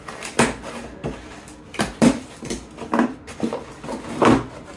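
Cardboard boxes being handled and pulled out of their shipping box: several short knocks and rustles of cardboard, the loudest about two seconds in and near the end.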